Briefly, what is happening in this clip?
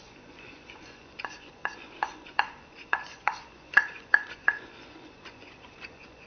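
Wooden spoon clicking and scraping against a ceramic plate while scooping fried rice.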